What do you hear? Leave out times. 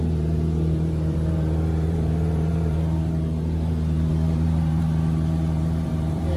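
Single-engine piston light aircraft's engine and propeller running at takeoff power through the takeoff roll and climb-out: a steady drone heard from inside the cockpit.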